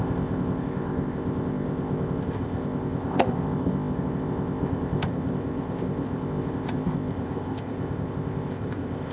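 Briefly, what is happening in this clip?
Car interior road noise while driving: steady tyre and engine sound on a wet road, with a low hum and a few faint ticks.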